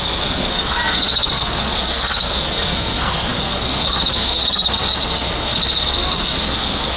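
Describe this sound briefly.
Chorus of singing insects.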